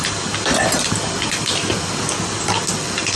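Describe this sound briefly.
Green chillies and turmeric frying in hot oil in a steel kadai, giving a steady faint sizzle.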